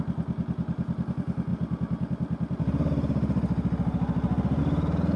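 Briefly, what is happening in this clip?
Honda Rebel 500's parallel-twin engine idling steadily with an even pulse.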